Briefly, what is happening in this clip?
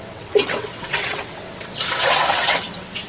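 Rice being washed by hand in an aluminium cooking pot: water swishing and splashing in irregular spells.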